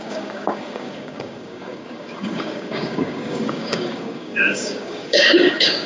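A single sharp click about half a second in, then faint voices, and a person's loud cough near the end.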